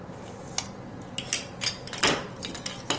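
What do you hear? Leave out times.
Plastic toy padlocks and keys clacking as they are picked up and set down on a table: several separate sharp clicks.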